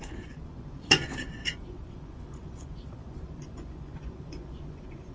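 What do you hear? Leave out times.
Knife and fork clicking and scraping against a ceramic plate while a grilled sausage is cut.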